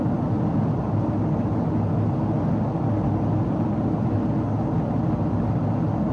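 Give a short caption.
Steady, loud cabin noise of a Boeing 777-300ER in flight: the General Electric GE90-115B turbofan running at a steady high power together with the rush of air past the fuselage, heard from a window seat beside the engine.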